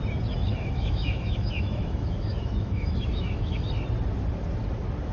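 Distant, steady low rumble of a Boeing 777 freighter's jet engines as it decelerates along the runway after landing, with birds chirping repeatedly over it.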